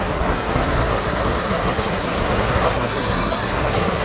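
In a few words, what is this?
waves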